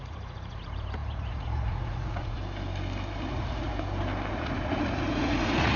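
Two mountain bikes rolling over a gravel track, the tyre crunch growing steadily louder as they approach and pass close near the end.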